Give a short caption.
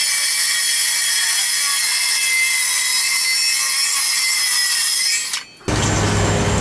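Circular saw cutting through a thin fiberglass-skinned Nidacore honeycomb panel, a high-pitched whine with cutting noise.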